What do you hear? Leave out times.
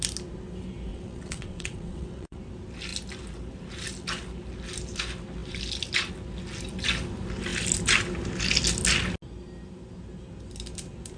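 Fidget toys handled up close: squishy balls squeezed, a chain of snap-together plastic links flexed and a plastic tangle twisted.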